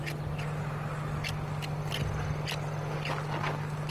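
Christmas-tree shearing knife chopping through the new growth of a conifer, a run of short, sharp, irregular cuts about every third to half second.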